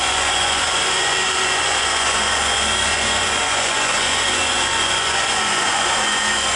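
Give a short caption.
Micro electric RC helicopter (E-flite SR120) in steady indoor flight: a constant high whine from its electric motors with the whir of the main and tail rotors.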